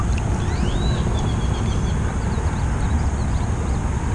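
Steady outdoor ambience at a pond: a low, even rumble under a thin, high, steady insect drone, with a short bird chirp rising then falling about a second in.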